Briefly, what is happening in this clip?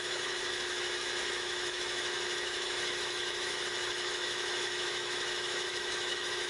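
Manual vertical knee mill running, its spindle turning an end mill at a steady speed: an even machine hum with a constant high whine.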